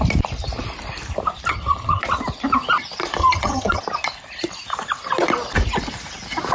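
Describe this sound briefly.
Hens clucking softly while they peck worms from an enamel bowl, their beaks striking it in many sharp, irregular clicks.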